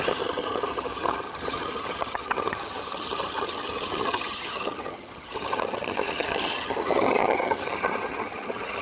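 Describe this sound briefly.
Brushless electric motor of a Traxxas Mustang VXL radio-controlled car whining up and down in pitch as it speeds up and slows, over a steady hiss of tyres on wet pavement.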